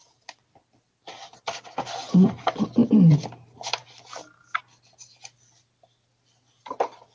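Paper handling: a card tag slid into a paper pocket in a handmade journal, with pages rustling and light scrapes and clicks. Two short low sounds, each falling in pitch, stand out as the loudest, about two and three seconds in.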